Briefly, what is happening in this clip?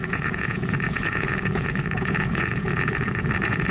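Steady rush of wind on a bicycle-mounted camera's microphone, mixed with the rumble and continual rattle of road bike tyres over rough, broken gravel road.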